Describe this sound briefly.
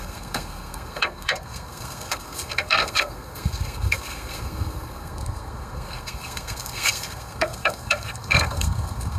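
Rustling and crackling of bramble leaves and stems being pushed aside by hand.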